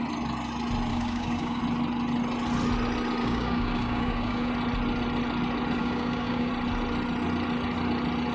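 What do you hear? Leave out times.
Daihatsu Taruna EFI four-cylinder engine idling steadily at about 800 rpm with an even, unchanging hum.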